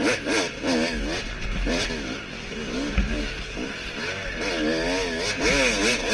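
Yamaha dirt bike engine revving up and down over and over as the throttle is opened and closed, its pitch rising and falling several times a second. A single sharp knock comes about two and a half seconds in.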